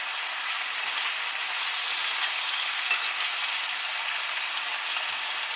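Thin slices of sauce-marinated beef frying in a nonstick frying pan, sizzling steadily with many small crackles and pops.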